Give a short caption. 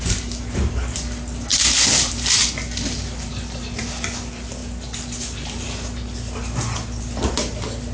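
Red Kong Wobbler, a hard plastic treat-dispensing toy, being nosed and knocked over on the floor by a dog, clattering and rocking with kibble rattling inside.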